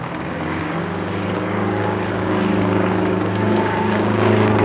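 Aircraft engine droning overhead, a steady low hum that grows louder as it comes closer.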